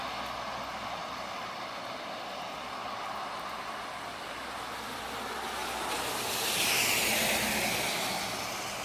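Steady hiss of traffic on a rain-soaked road. About five and a half seconds in, a vehicle passes close by, its tyres swishing through the water on the road; the sound grows louder, falls in pitch and fades.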